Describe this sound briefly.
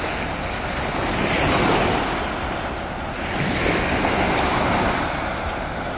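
Small Baltic Sea waves breaking and washing up onto a sandy beach.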